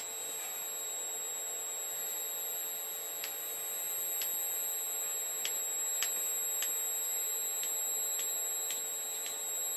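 Steady high-pitched electrical whine over a low hum, heard as a FANUC industrial robot arm is jogged slowly by hand from its teach pendant. About a dozen faint, irregularly spaced clicks sound over it.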